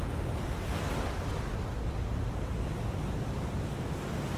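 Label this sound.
wind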